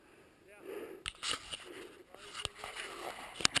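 Boots stepping down through deep, soft snow, each step a soft crunch, with a few sharp clicks scattered through the middle of the sound.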